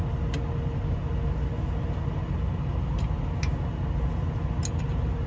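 Steady low rumble of an idling engine, with a few light metallic clicks of a combination wrench working the clamp bolt of an air brake chamber.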